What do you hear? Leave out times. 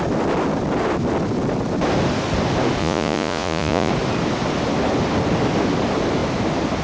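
Strong, gusty windstorm wind rushing through trees and buffeting the camcorder microphone, a loud continuous rushing noise with low rumbling gusts.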